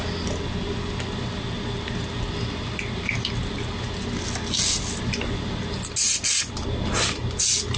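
Hands handling cooked seafood and its plastic packaging: a few brief rustles and crackles from about four and a half seconds in, over a steady low hum.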